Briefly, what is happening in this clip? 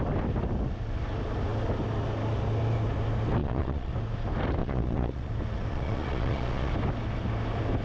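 Wind buffeting the microphone on a moving bicycle, over the steady hum of road traffic.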